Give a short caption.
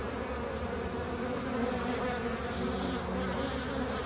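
Honey bees buzzing.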